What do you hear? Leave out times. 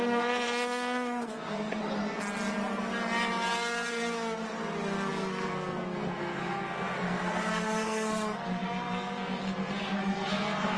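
Several four-cylinder Lightning 4 class race cars running in a pack around a short oval. Their engines rev up and down in pitch again and again through the corners and straights.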